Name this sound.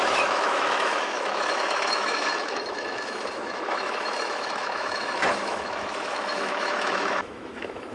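engine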